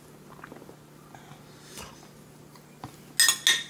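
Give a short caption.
Metal spoon clinking and scraping against a glass food container.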